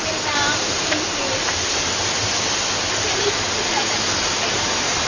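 Steady rushing of an indoor waterfall, with faint voices of people talking in the background.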